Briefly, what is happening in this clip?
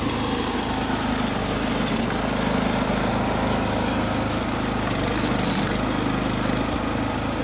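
Rail-mounted clip-driving machine for rail fastening clips, its motor running steadily with a continuous hum.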